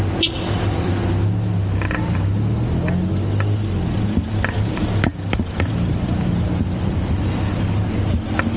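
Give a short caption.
Tuk-tuk (auto-rickshaw) engine running steadily while riding slowly in street traffic.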